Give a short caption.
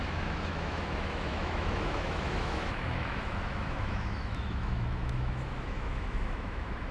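Street traffic: motor vehicle engines running.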